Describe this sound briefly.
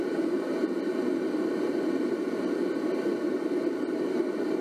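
Propane burner running with a steady, unchanging rush, strongest in the low-mid range, as it heats the furnace for melting bronze.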